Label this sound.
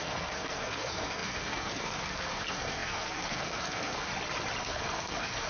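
flowing water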